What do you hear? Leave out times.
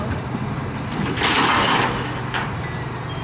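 Mercedes-Benz Econic bin lorry's diesel engine running steadily at the rear, while the Terberg OmniDEL bin lift raises and empties a wheelie bin.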